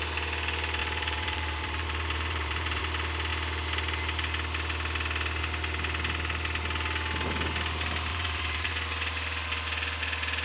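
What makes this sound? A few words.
car engine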